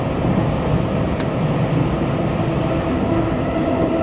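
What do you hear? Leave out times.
Seibu Railway electric commuter train running along the line: steady rumble of wheels on rail, with a thin steady whine in the later part.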